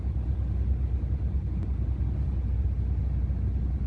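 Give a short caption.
Boat's engine running with a steady low drone, with wind rumbling on the microphone.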